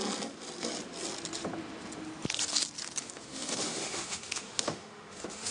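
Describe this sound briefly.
Masking tape being peeled off a freshly spray-painted model house and crumpled, in irregular tearing and crinkling bursts.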